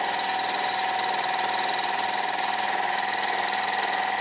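Kobalt 80-gallon, 5 hp two-stage electric air compressor running under load: a loud, steady mechanical drone with a constant whine and no change in pitch.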